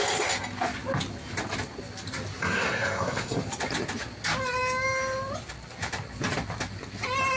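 A domestic cat meowing three times, each call about a second long or less, the middle one the longest.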